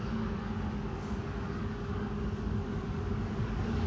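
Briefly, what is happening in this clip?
Steady rumble of road traffic from vehicles passing on a nearby road.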